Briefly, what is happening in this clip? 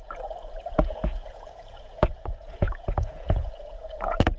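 River water heard through an action camera held underwater: a muffled, steady water sound with many sharp clicks and knocks and bubbling throughout.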